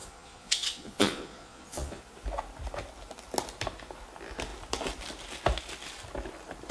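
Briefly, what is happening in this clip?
A trading-card hobby box being torn open by hand: wrapping and cardboard crinkling and tearing, with irregular clicks and rustles as the foil card packs are pulled out and set down on the table.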